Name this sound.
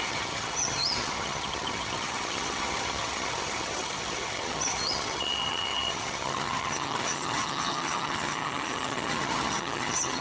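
tractor engine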